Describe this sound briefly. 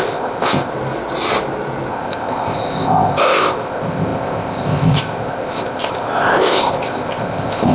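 A man eating bread with mouth and nose noises: several short, breathy sniffs or exhales and chewing sounds at irregular intervals.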